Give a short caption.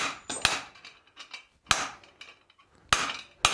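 Hand hammer striking the top of a blacksmith's guillotine tool, forging a tenon on a red-hot iron bar between its dies.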